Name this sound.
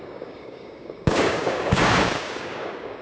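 fireworks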